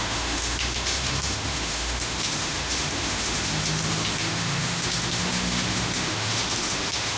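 Steady rain falling on a wet concrete yard and puddles: an even hiss with frequent sharp drop splats.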